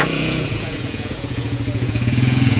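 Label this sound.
engine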